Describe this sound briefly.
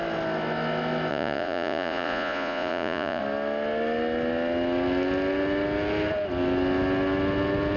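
Sport motorcycle engine heard from an onboard camera at speed on a race track, the revs climbing and falling through the corners and stepping with gear changes.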